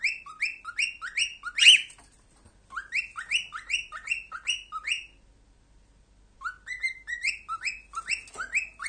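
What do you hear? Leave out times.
Pet cockatiel whistling.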